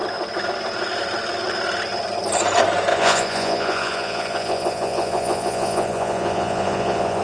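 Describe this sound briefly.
Bench drill press running at about 1280 rpm with a 10 mm twist drill cutting into a block of aluminium: a steady motor hum under the noise of the cut, which swells and eases a little as the feed goes on.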